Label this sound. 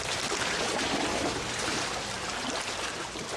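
water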